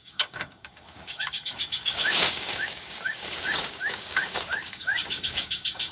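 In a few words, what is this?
bird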